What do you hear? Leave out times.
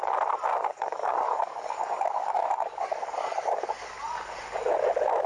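Audio of a horseback ride played back through a phone's small speaker: a muffled, uneven rushing noise with irregular thuds, thin in the bass.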